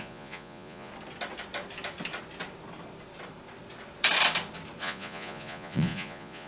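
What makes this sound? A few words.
pipe fitting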